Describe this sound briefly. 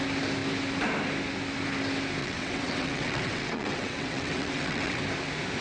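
Industrial bacon-slicing and continuous microwave cooking line running: a steady mechanical clatter with faint regular ticks.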